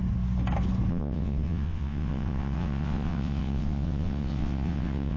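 Pickup truck engine running as the empty truck, worked by a remote-control module, moves off, with wind on the microphone. The steady engine hum turns rougher about a second in.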